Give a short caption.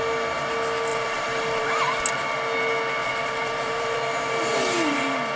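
Merkur 34C safety razor with a Concord blade scraping through shave butter on a stubbled scalp in slow, faint strokes with scattered light clicks, the blade tugging on the stubble.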